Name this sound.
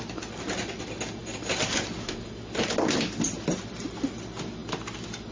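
dog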